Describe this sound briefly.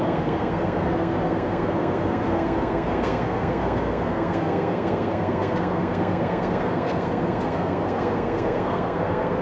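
AAV-7A1 amphibious assault vehicle's diesel engine running steadily, with its steel tracks and hull rattling and whining as it is marshalled across the well deck.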